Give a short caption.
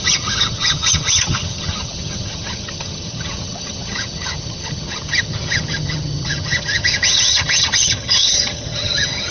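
Axial SCX24 Jeep Gladiator micro RC crawler driven in short stop-start bursts over rock and dry debris: its small motor and gears whirring, with its tyres scrabbling and crackling on twigs and grit.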